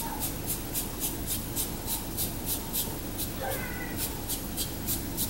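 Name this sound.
paintbrush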